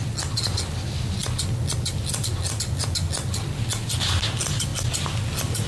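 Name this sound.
scissors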